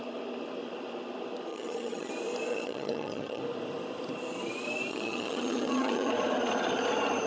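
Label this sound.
machine hum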